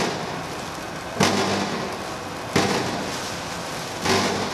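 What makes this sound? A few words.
thud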